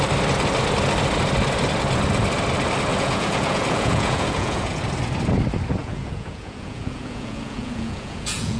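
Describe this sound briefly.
Wind on the microphone over the running noise of heavy vehicles in a truck yard.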